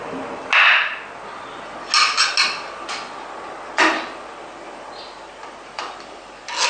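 Screwdriver clicking and tapping against the metal head of a longarm quilting machine while its screws are being removed: a handful of sharp metallic clicks, with a quick run of three about one and a half seconds in.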